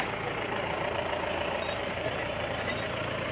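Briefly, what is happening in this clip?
An SUV's engine and road noise heard from inside the moving cabin. After a brief cut, a jeep-type SUV drives off outside.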